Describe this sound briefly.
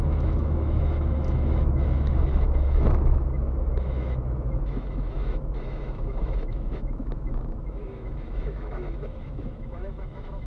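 Road and engine noise heard inside a car's cabin while driving.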